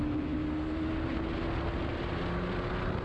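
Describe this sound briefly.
KTM Duke 200's single-cylinder engine running under way on the move.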